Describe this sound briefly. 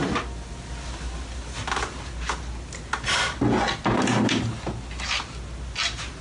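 Plastic storage drawers and containers of nail supplies being handled: a series of separate knocks and clicks.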